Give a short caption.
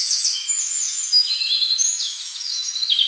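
Songbirds singing, a mix of short chirps and rapid trills.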